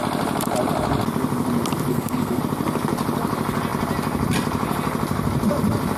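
Large electric pedestal fans running with a steady low drone, with a few faint clicks over it.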